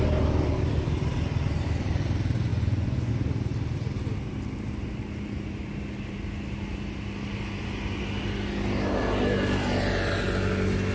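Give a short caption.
Steady low hum of a motor vehicle engine running.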